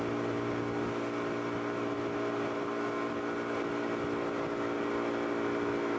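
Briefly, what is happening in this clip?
Boat motor of a wooden river canoe running steadily, a loud drone with a strong steady pitch.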